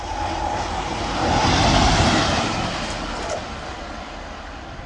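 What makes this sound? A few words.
diesel locomotive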